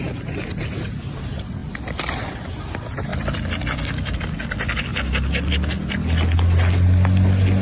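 Sika deer sniffing and puffing breath right at the microphone, its nose clicking and bumping against the phone in a quick run of clicks. About halfway through, a low steady hum comes in and becomes the loudest sound.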